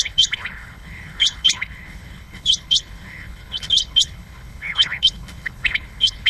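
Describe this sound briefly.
Common quail calling: short, sharp, high call notes in quick groups of two or three, repeated over and over. This is a quail-call recording played as a lure for quail hunting.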